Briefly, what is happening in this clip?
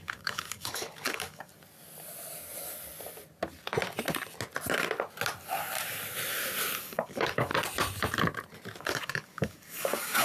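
Old BuildTak adhesive sheet being pulled off a metal 3D printer build plate: the glued backing tears loose in irregular crackling rips, in a run of pulls with short pauses between them.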